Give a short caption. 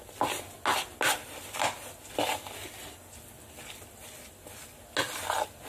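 A fork stirring thick corn fritter batter in a bowl, its tines knocking and scraping against the bowl in irregular strokes.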